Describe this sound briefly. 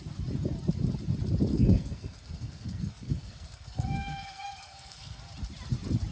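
Small steam tank locomotive pulling away: a loud hiss of steam from its open cylinder drain cocks.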